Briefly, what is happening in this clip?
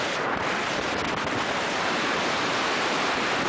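Steady, loud rush of wind on the microphone and water spray from a motorboat underway.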